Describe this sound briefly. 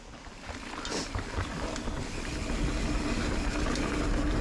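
Mountain bike descending a dirt singletrack at speed: steady wind and tyre rumble with frequent knocks and rattles from the bike over roots and rocks.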